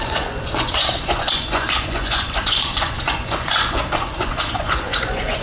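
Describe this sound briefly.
Close-miked mouth sounds of chewing saucy skewered seafood.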